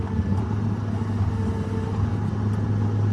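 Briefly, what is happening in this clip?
An engine running steadily at an even speed.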